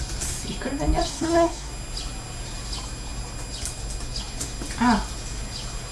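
A woman's voice in two brief murmured sounds, about a second in and again near the end, over a faint steady low hum and scattered light ticks.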